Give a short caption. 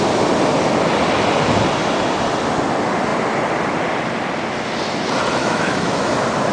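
Atlantic Ocean surf breaking on a sandy beach.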